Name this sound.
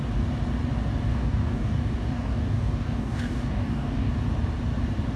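machine hum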